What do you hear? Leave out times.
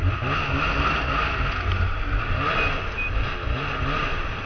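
Snowmobile pulling away and riding along an icy road.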